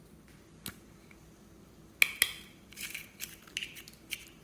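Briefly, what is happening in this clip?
Small plastic slime container handled.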